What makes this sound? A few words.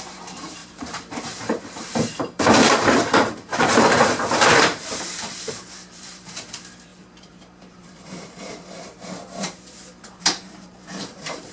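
paper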